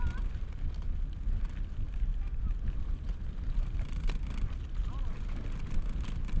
Sasino, beach entrance - wilted leaf
sitting on a beach with my ear very close to a small, wilted leaf jiggling in the wind. (sony d50 + luhd pm-01bins)